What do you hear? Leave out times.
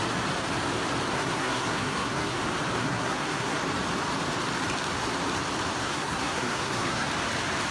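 Several Lionel O-gauge toy trains running on three-rail metal track: a steady rumble of wheels and electric motors.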